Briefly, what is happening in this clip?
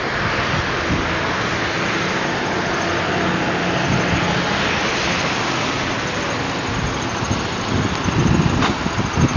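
Traffic on a wet, slushy road.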